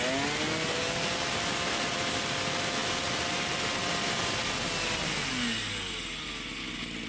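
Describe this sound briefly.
Freshly rebuilt Honda UMK40 two-stroke brush cutter engine running, revved up and held at high speed.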